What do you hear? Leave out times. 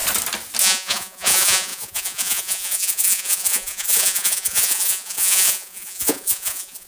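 Plastic packaging crinkling and rustling as a parcel is unpacked by hand.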